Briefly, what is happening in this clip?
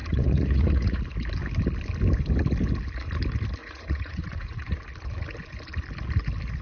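Water running and trickling steadily from a natural spring fountain, under a low rumble that rises and falls and drops out briefly a few times.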